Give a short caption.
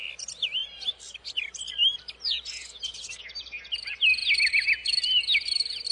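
Birds chirping and whistling in short calls.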